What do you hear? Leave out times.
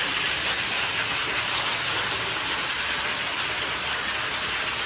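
Steady rushing of water, with a faint low hum underneath.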